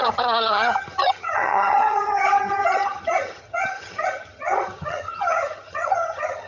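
Hunting dogs baying in pursuit of game. A quick run of warbling yelps gives way to a long drawn-out bay, then to short yelps a few times a second.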